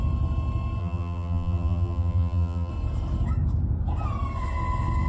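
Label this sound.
hydraulic pump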